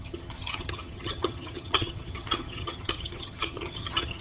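Mouth chewing a bite of fried catfish: faint, irregular clicks, one sharper than the rest about two seconds in.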